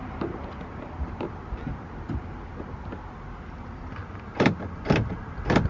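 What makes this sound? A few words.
door lock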